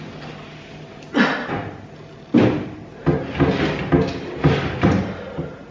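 A built-in microwave oven bumping and knocking against a kitchen cabinet niche as it is shoved in by hand, a string of about seven hollow thuds coming faster toward the end: the appliance is a tight fit in the space.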